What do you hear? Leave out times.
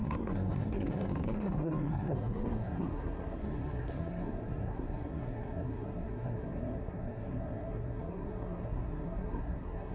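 Motorcycle engine running at road speed with rushing wind, its pitch shifting as the revs change.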